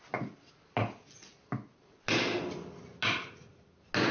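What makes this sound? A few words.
mallet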